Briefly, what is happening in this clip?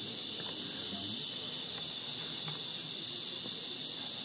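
Steady chorus of night-singing insects, an unbroken high trill, with a few faint small ticks and rustles underneath.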